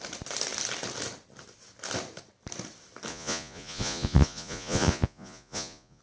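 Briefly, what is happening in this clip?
Shiny gift-wrap paper crinkling and rustling in repeated bursts as a Lhasa Apso works at a wrapped present with its head and paws.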